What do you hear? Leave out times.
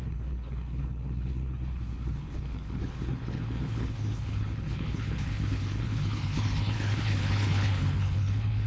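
A 454 cubic-inch big-block V8 in a 1967 Chevrolet C10 pickup idling with a steady low rumble.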